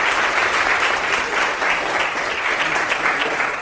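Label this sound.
applause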